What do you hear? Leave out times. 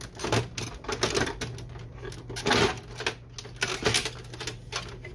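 Plastic printer housing being fitted and pressed into place by hand: irregular sharp clicks, taps and knocks of the cover seating on the body of a Canon Pixma MG6820.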